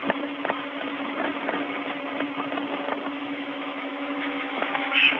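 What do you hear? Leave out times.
Space-to-ground radio channel left open: a steady hiss and a low hum, with a few faint clicks.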